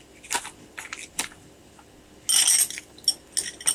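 Small metal pedicure tools being handled: scattered light clicks and clinks, with a short cluster of clinks about two and a half seconds in.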